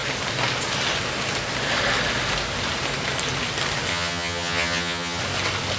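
Steady rain falling, with many scattered drops ticking close to the microphone.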